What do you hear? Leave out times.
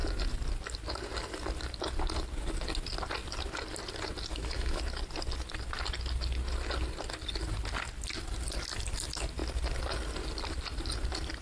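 Close-miked chewing and crunching of hand-fed mouthfuls of rice with sambal squid and petai beans, full of small wet mouth clicks, with a few louder crunchy bites scattered through.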